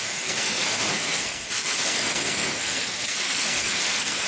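A loud rushing hiss that swells and fades every second or so, with a sudden jump in level about two seconds in.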